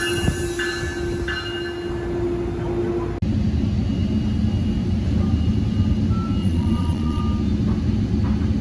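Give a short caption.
Tri-Rail bilevel push-pull train moving slowly along a station platform.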